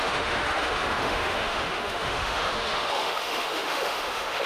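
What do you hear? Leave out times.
Sea waves breaking and washing over shoreline rocks.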